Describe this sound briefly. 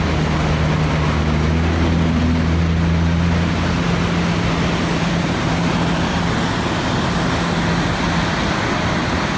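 Steady rushing roar of floodwater pouring through and over the dam at Bracebridge Falls, the river in record flood.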